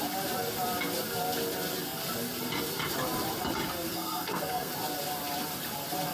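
Kitchen tap running water into the sink, a steady hiss that starts and stops abruptly, with a few clinks of dishes about two and a half and four seconds in.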